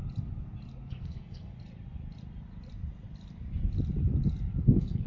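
Insect chirping in short, regular pulses about twice a second over a low outdoor rumble. From about three and a half seconds in, louder uneven low rumbles and thumps come in, like wind on the microphone.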